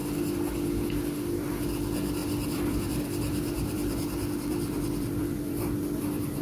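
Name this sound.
pencil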